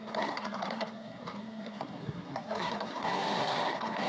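Small white domestic electric sewing machine running, stitching through fabric with a steady low hum and rapid needle clatter. It gets louder from about two and a half seconds in.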